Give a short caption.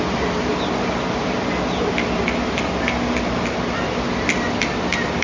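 A pigeon taking off.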